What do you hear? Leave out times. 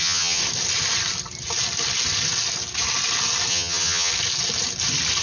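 Raw chicken wings being mixed by hand with seasoning in a glass baking dish, through a thin disposable plastic glove: continuous wet squishing of the meat and crinkling of the glove, over a steady high hiss.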